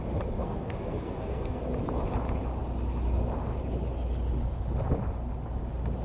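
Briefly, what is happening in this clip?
Wind buffeting the microphone of a camera riding on a moving stand-up scooter, over a steady low rumble, with scattered small clicks and rattles.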